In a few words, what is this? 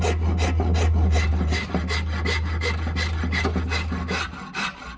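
file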